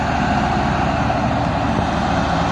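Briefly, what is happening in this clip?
Massey Ferguson 385 tractor diesel engine running steadily under load.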